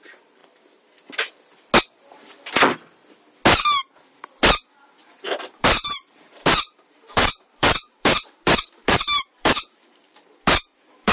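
Bed squeaking and knocking under a jumping puppy: a rapid run of short, sharp squeaks with thuds, about two a second for most of the time, sparser near the start.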